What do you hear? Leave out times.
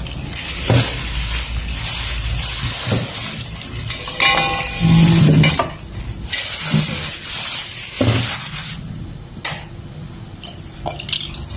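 Kitchen tap running into a stainless steel bowl of string beans and tomatoes in a steel sink, with several sharp knocks and clatters of the metal bowl against the sink.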